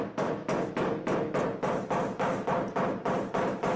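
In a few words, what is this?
hammer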